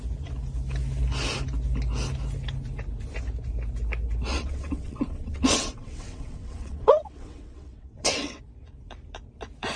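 A puppy with a paper cup stuck over its head, making short sharp sniffing or sneezing noises into the cup, with a low steady hum inside a car. A brief squeak, up and then down in pitch, comes about two-thirds through, and the hum fades soon after.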